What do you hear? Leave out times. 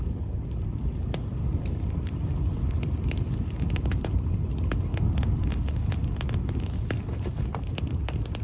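Wood campfire of stacked dry branches crackling, with many sharp, irregular pops over a low steady rumble as the flames catch and grow.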